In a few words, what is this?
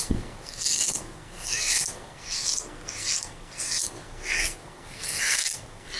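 razor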